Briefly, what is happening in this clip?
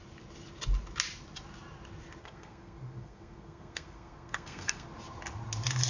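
Clear plastic cello packaging of a sheet of chipboard stickers being opened and handled.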